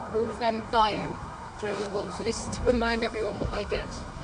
Efford Walk Two: Reading from the memorial - Reading from the memorial